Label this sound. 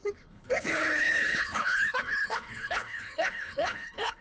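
laughter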